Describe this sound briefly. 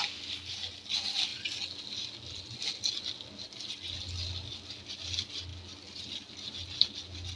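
Thin plastic food-prep gloves crinkling and rustling faintly as hands press and work soft dough over flatbreads, with a few sharper taps.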